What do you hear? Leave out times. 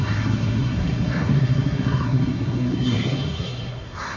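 A motor vehicle's engine passing by.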